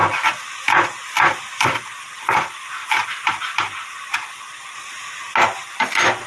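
Kitchen knife chopping onion shoots on a bamboo cutting board: sharp knocks of the blade on the wood about two a second. A pause falls about halfway through, then a few more quick chops follow.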